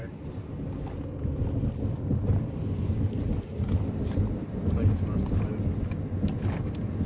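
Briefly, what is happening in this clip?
Road and wind noise heard inside a moving Honda car.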